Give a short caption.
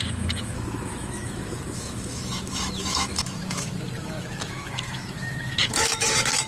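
Knife cutting a large fish into steaks on a metal tray.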